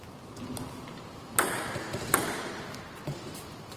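Celluloid-type table tennis ball bouncing twice, about a second apart, each sharp click ringing on in the hall's echo.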